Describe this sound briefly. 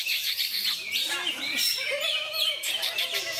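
Greater green leafbird (cucak hijau) singing a fast, unbroken run of high chirps, trills and whistles.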